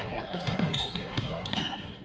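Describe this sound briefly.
Basketball dribbled on a wooden gym floor, bouncing again and again, with voices calling in a large, echoing sports hall.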